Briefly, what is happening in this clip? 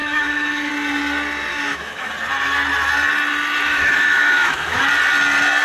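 Motor and gears of a Bachmann Baby Trainmaster Fairbanks-Morse model locomotive running with a steady whine that drops out briefly a few times. It is a motor that had been seized and is still making weird noises, which the owner takes for a locomotive that was never broken in.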